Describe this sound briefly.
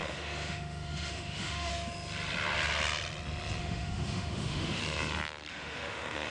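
SAB Goblin 630 electric RC helicopter flying hard 3D aerobatics: fluttering rotor-blade whoosh and chop, with a motor whine that rises and falls in pitch as it flips and passes.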